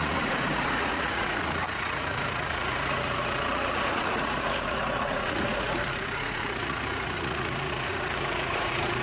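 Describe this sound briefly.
Four-wheel-drive pickup truck engine running steadily as the truck crawls up a steep, rutted dirt track.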